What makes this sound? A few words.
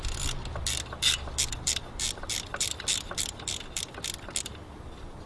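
ratchet wrench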